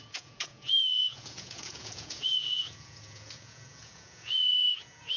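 A man whistling to call his pigeons in: short, level, high whistles repeated every second or two, ending with two quick notes that dip and rise.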